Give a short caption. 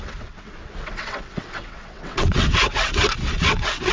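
Hand saw cutting through dry dead wood in quick, even back-and-forth strokes.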